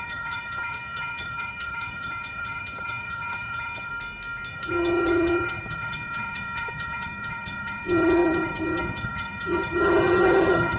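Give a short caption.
Railroad crossing bell ringing throughout while a Union Pacific freight's diesel locomotive sounds its horn in a series of long and short blasts, about seven in all.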